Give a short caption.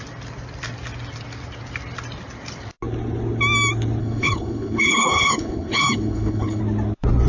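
A baby goat bleating.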